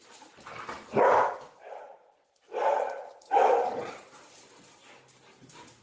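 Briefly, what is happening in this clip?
Dogs barking in play.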